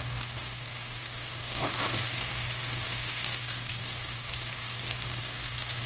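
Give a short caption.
Wontons deep-frying in hot oil: a steady sizzle full of fine, rapid crackles.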